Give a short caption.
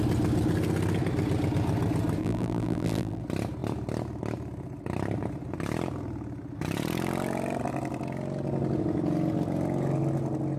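Small riding lawn tractor engine running, its speed rising and falling as the tractor drives off across mud.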